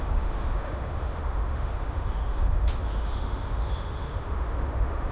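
Wind buffeting the camera's microphone as a low, fluttering rumble, with faint bird chirps in the background and a single click about halfway through.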